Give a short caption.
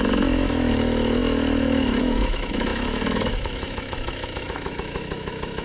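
Dirt bike engine being ridden along a rough forest trail, its revs rising and falling constantly with the throttle.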